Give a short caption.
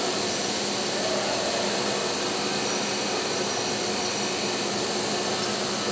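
Steady drone of running workshop machinery, an even noise with a few constant hums in it.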